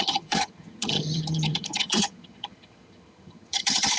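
Typing on a computer keyboard: separate bursts of keystrokes, with a quick run of keys near the end.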